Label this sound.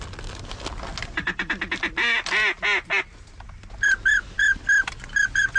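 duck call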